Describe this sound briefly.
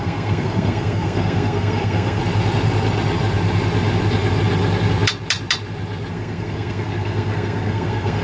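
An engine running steadily at idle.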